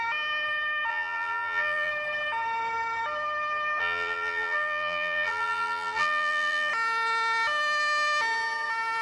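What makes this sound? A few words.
siren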